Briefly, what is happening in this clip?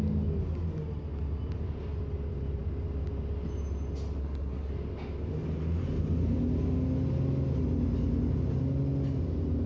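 Enviro400 double-decker bus heard from inside the passenger saloon: the diesel engine and drivetrain hum steadily, the pitch falling and rising several times as the bus slows and picks up speed.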